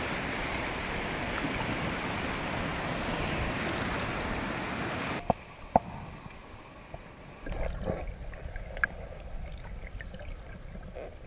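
Steady surf washing in shallow ocean water. About halfway through it cuts to quieter close-up water sloshing and small splashes at the water's surface as a sea turtle is released from hands, with a few sharp clicks and a low rumbling wash.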